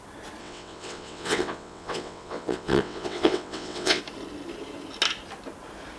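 Plastic shell half of a Gotway Monster electric unicycle clattering as it is lifted off the wheel: a scatter of irregular clicks and light knocks.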